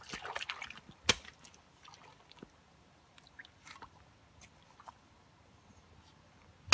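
Shallow stream water sloshing around a bamboo fish trap for about a second, followed by two sharp knocks, one shortly after and the loudest near the end, as a shovel cuts and packs mud against the trap.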